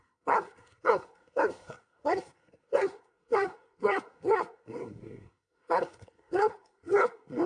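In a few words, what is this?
dog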